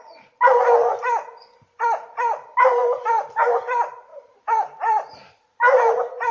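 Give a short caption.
Hunting hounds barking at a bear up a tree, in quick runs of several barks with short pauses between.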